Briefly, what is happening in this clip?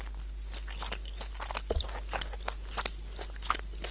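Candy being chewed right at a microphone: a long run of quick, crisp crunches, louder in a few clusters, over a steady low hum.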